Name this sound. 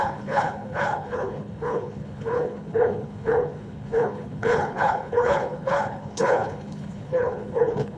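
dog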